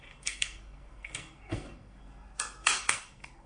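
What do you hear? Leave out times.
Two eggs being cracked into a bowl of flour: a string of sharp taps and clicks from the shells against the bowl's rim.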